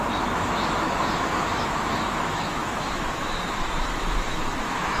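Outdoor mountain-forest ambience: a steady rushing noise with faint, high bird chirps. From about three seconds in it turns louder and uneven, with a low rumble.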